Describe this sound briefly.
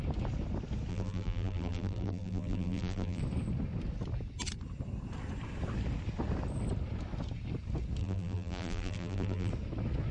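Wind buffeting an action camera's microphone during a fast mountain-bike descent on a dirt trail, over the rumble of the tyres and frequent rattles and knocks from the bike on bumps.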